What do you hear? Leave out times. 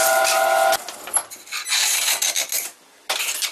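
Metal lathe turning tool cutting a taper in a metal bar.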